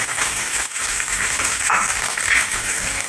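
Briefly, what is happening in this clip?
Bhetki fish steaks sizzling in hot mustard oil in a nonstick kadai, a steady frying hiss, as the fried pieces are lifted out with a spatula. The spatula gives scattered light clicks against the pan.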